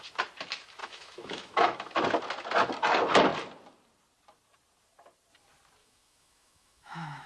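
A flurry of knocks, thuds and rustling clatter, the loudest part, fitting bundles of provisions being gathered up and carried off, lasting about four seconds and then giving way to a few faint ticks. A short, low, voice-like sound comes near the end.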